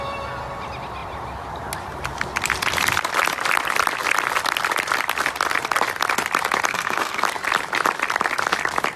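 A violin's last note fades, then a small audience applauds, the clapping starting about two seconds in and continuing until it cuts off near the end.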